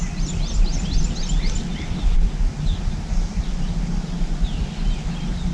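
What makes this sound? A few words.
bird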